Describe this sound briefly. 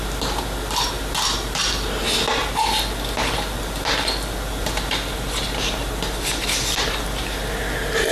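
Slurping and chewing instant pot noodles eaten from the cup with a fork: many short clicks and taps of the fork against the cup.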